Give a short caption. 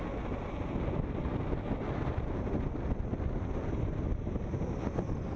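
Wind rushing over the handlebar-mounted microphone of a mountain bike riding fast downhill on an asphalt road, mixed with tyre noise.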